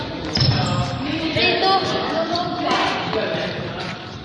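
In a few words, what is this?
badminton racket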